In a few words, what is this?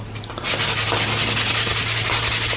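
sandpaper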